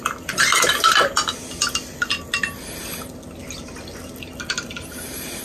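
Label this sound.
food packaging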